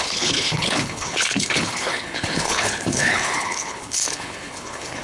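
Handling noise of a hook being worked out of a bass's mouth: scattered clicks, small rattles and rustling, with a sharper rattle about four seconds in.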